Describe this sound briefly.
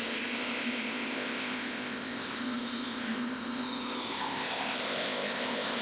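Diesel pickup truck engine held at high revs under full load as it pulls a weight-transfer sled down a pulling track, running steady with its pitch creeping slightly upward.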